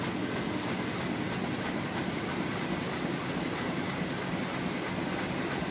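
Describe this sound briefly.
Komori Lithrone L432 four-colour sheetfed offset printing press running, a steady fast mechanical clatter that keeps up evenly throughout.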